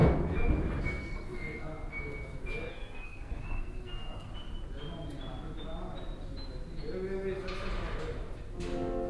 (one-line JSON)
{"title": "paris, la ferme du buisson, big stage", "description": "piano tuning on the big stage of the la ferme du buisson\ninternational cityscapes - social ambiences and topographic field recordings", "latitude": "48.84", "longitude": "2.62", "altitude": "90", "timezone": "Europe/Berlin"}